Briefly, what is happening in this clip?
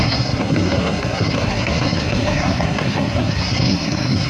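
Bobcat E45 mini excavator's diesel engine running steadily under working load as it digs with its boom and bucket, the rumble rising and falling slightly.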